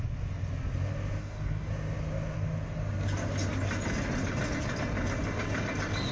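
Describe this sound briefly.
Komatsu PC360LC-10 excavator's six-cylinder diesel engine running steadily with a low hum.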